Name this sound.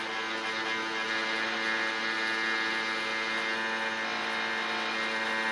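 blind motor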